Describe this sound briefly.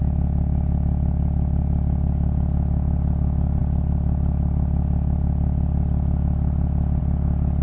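Steady low rumble of a car on the move, picked up by a camera mounted on the car's outside: wind and road noise that holds an even pitch throughout.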